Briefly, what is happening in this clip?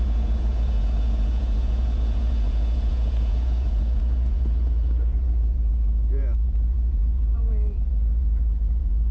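1990 Chevrolet Corvette's V8 engine running with a pulsing low exhaust note, heard from the open convertible cabin.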